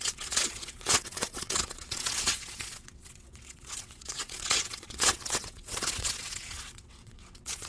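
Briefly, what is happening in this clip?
Foil wrappers of 2017-18 Optic basketball card packs crinkling and tearing as they are ripped open by hand, a continuous run of irregular rustles.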